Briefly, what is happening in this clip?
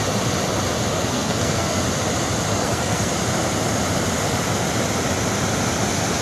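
Small river waterfall pouring over rock ledges into a pool: a steady rush of falling water.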